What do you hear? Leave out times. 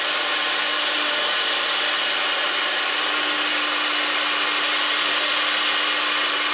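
Four-spindle CNC router cutting a wood panel: the spindle and router bit run at a steady, loud pitch over a constant rushing cutting noise.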